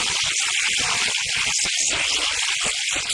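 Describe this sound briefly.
Steady high-pitched hiss, the noise floor of an old VHS recording of a TV broadcast, with only faint, broken sound beneath it and no commentary.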